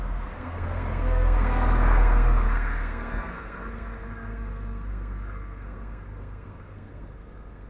頭城鎮石城里, Yilan County - At the roadside
At the roadside, Traffic Sound, Sound of the waves, The sound of a train traveling through, Very hot weather, Frogs sound, Birdsong, Under the tree
Sony PCM D50+ Soundman OKM II